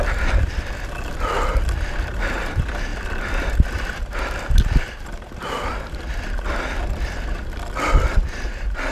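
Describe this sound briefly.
Mountain bike ridden over a rough forest dirt trail: the frame and parts rattle and knock again and again over the bumps, over a steady low rumble.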